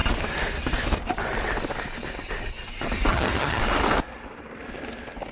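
Mountain bike riding fast down a dirt singletrack: tyre roll, rattling and clatter from the bike, and rushing wind on the microphone. About four seconds in, the noise drops suddenly to a much quieter rolling sound.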